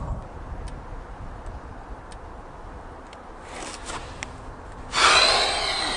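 A few light clicks of wooden hive frames being handled, then a loud, long breath out, a sigh, near the end.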